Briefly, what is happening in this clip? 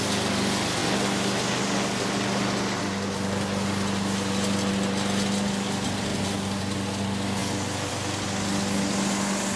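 Troy-Bilt TB360 walk-behind gas lawn mower running steadily while cutting grass, its engine hum rising and falling a little in level as it moves back and forth across the lawn.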